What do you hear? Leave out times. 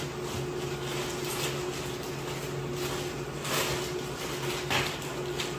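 Baking pans, a sheet tray and a kitchen scale knocking and clattering as they are set down on a counter.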